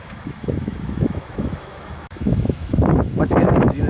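Wind buffeting a handheld microphone, with low rumbling handling noise; the gusts get much louder about halfway through.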